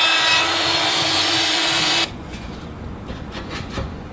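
Trim router running at speed and cutting tenon waste in a wooden rail, a steady high whine over a rush of cutting noise. It cuts off suddenly about two seconds in, leaving light clicks and knocks of the wood and tool being handled.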